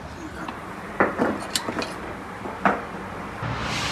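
Several sharp clinks and knocks of a long metal hook against ceramic bowls and the iron rack inside a tandir oven, the loudest a little over a second in and just before three seconds.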